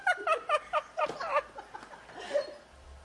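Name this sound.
laughter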